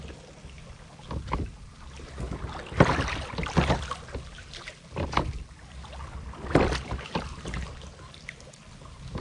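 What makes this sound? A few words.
boat wake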